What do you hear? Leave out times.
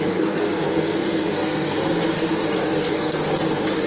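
Khasta, a folded flour-dough snack, deep-frying in hot oil in a kadhai: a steady sizzling and bubbling.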